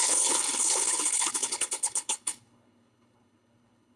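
Tabletop prize wheel spinning, its pegs clicking rapidly against the pointer; the clicks slow and spread out into separate ticks and stop about two and a half seconds in as the wheel comes to rest.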